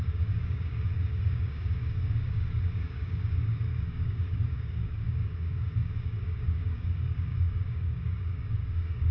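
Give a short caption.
Car driving steadily along a highway, heard as a steady low rumble of wind, tyre and engine noise picked up by a camera mounted on the outside of the car.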